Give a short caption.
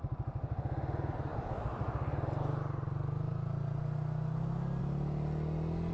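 Yamaha R15's single-cylinder four-stroke engine running under way, heard from the rider's seat.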